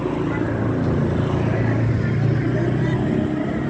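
Street traffic: a motor vehicle's engine running close by with a steady low hum.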